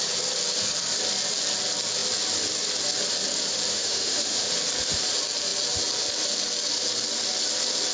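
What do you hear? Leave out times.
Pressure washer running steadily, its jet of water spraying against a metal gas grill: a loud even hiss of spray over a faint steady motor whine.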